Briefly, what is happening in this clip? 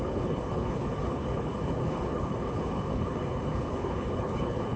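Cessna 208B Grand Caravan's Pratt & Whitney PT6A turboprop engine and propeller running steadily, heard inside the cockpit on descent to land, with a thin, steady high whine over the drone.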